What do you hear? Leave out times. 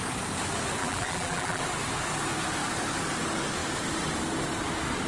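Diesel engines of heavy MAN TGS 40.440 trucks running at low speed, with road and tyre noise.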